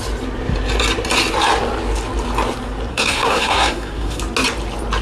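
Steel slotted spoon stirring and scraping a thick chicken-and-masala mixture in an aluminium pressure cooker, with irregular clinks of the spoon against the pot's metal walls.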